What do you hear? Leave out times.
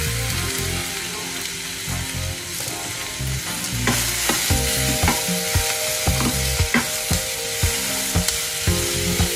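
Chopped onion, cucumber and carrot sizzling loudly in a hot oiled frying pan as they are tipped in and stirred with a spatula.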